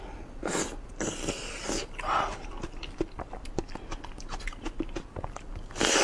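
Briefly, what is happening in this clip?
Close-miked eating of a large red shrimp: biting, crunching and chewing through shell and head, with many small crackles and several louder, longer bursts.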